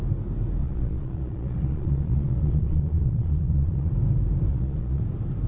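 Steady low rumble of a car driving along a residential street, its engine and tyre noise heard from inside the cabin.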